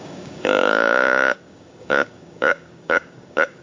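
Deer grunt call blown to call in a whitetail buck: one long grunt of about a second, then four short grunts evenly spaced, about two a second.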